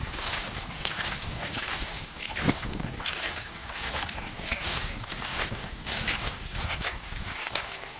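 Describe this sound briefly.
Water sloshing and splashing with irregular small splashes, over the low rumble of wind on the microphone, as a fisherman works in a river.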